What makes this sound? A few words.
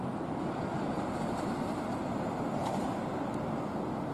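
road traffic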